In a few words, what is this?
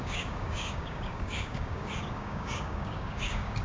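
animal call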